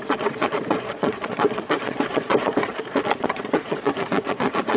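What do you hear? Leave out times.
Sawback spine of an Aitor Oso Blanco knife sawing through a firm branch: a steady run of quick, even back-and-forth strokes, the teeth rasping on the wood.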